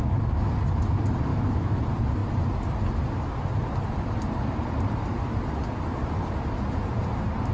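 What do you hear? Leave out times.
A loud, steady low outdoor rumble.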